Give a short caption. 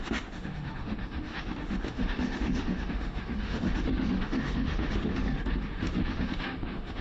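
A black crayon rubbed back and forth on paper to shade a drawing: a continuous scratchy rubbing made of quick short strokes.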